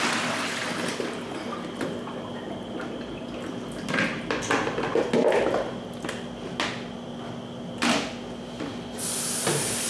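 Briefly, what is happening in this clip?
Knocks and clatter of things handled at a kitchen sink.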